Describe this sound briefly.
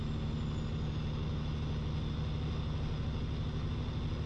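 Semi-truck's diesel engine and road noise at steady highway cruise, heard from inside the cab: an even low drone that holds the same pitch throughout.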